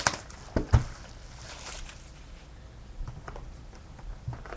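A cardboard box of Playoff Contenders hockey trading cards being handled and opened. There are several sharp knocks and taps in the first second, the loudest about a second in, then lighter crinkling and scattered ticks.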